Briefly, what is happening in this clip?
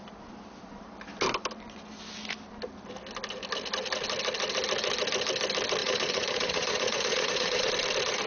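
Hand-crank Singer 15K80 sewing machine stitching through denim.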